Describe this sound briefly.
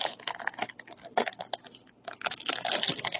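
Foil wrapper of a Topps Stadium Club trading-card pack crinkling and crackling as it is handled and torn open by hand, in a rapid string of small crackles.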